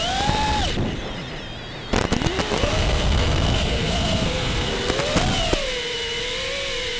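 FPV quadcopter's electric motors and propellers whining, the pitch sliding up and down as the throttle changes. The whine eases off about half a second in, then comes back about one and a half seconds in with a brief patch of crackling clicks.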